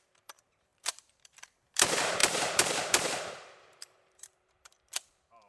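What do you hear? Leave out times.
Gunfire from two short-barrelled AR pistols, one in .308 and one in 5.56.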